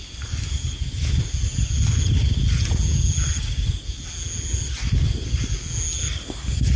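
Low, uneven rumble of the phone's microphone being carried and moved about, with faint insects in the background: a steady high drone and a few short high chirps about once a second.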